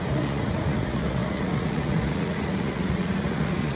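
Great Western Railway Class 387 electric multiple unit rolling past at close range, a steady low hum with wheel and rail noise.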